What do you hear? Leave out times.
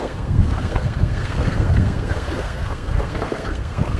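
Wind buffeting the microphone in uneven low gusts, over small waves washing on the shore.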